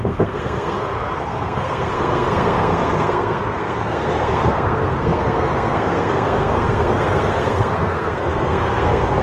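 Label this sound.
earthmoving machinery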